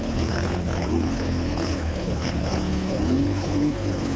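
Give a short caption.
ATV engine running close up, its pitch rising and falling over and over as the throttle is worked while climbing a snowy trail.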